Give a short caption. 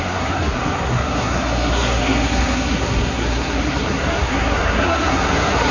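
Road traffic at a busy town junction: engines and tyres of passing vehicles.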